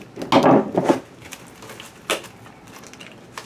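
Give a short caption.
Plastic shrink-wrap on a book being picked at and pulled open.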